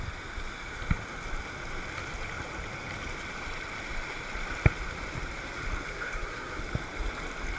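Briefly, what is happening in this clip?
Fast mountain stream rushing over boulders, a steady full water noise. A few sharp clicks and knocks stand out at scattered moments.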